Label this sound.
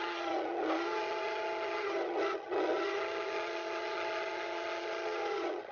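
train whistle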